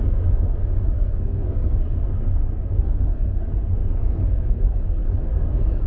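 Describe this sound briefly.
Steady low engine and road rumble of a moving bus, heard from inside the cabin.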